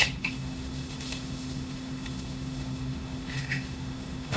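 Eggs frying in oil in a pan with faint crackling, over a steady low hum. A sharp crack about a fifth of a second in as a raw egg is broken open over the pan, then a short cluster of taps near the end.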